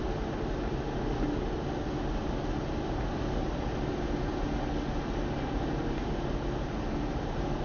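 Steady road and engine noise of a car cruising at speed on a highway, heard from inside the cabin: an even low rumble with a faint hum.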